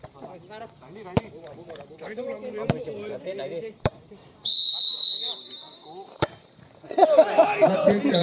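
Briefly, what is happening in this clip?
Volleyball being struck by hand during a rally.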